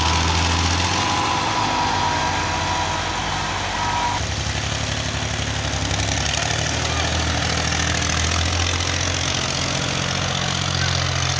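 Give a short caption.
Farm tractor's diesel engine running under load as it drags a rear-mounted steel levelling blade through loose soil, its note rising and falling.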